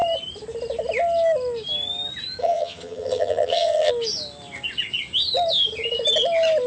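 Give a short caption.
A puter dove cooing over and over.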